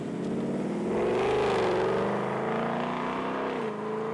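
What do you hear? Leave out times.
Car engines revving and cars driving past.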